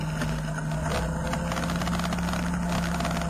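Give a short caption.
A motorcycle engine running on the move, with wind rushing over the microphone.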